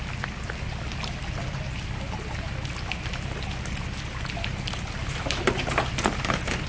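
A boat motor running low and steady, with scattered drips and patters of rain and water on top. The drips come more often near the end.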